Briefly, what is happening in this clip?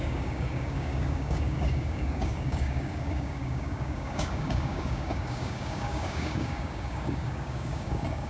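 Northern Ireland Railways diesel multiple unit passing over a bridge.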